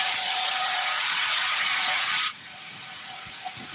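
Worx 20-volt cordless blower running at full power, a steady rush of air with a motor whine. It cuts off sharply about two and a half seconds in, leaving a much fainter whine.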